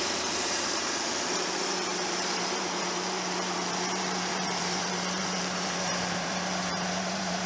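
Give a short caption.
1990 Ford Versatile 976 four-wheel-drive tractor's Cummins 14-litre six-cylinder diesel running steadily as the tractor drives, a steady low engine hum.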